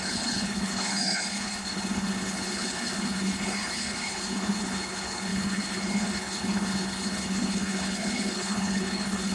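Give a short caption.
LIP 515 benchtop surface grinder's spindle motor running with a steady hum, its motor and grinding wheel not yet balanced.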